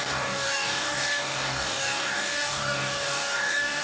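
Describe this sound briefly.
Outrage Velocity nitro RC helicopter flying aerobatics.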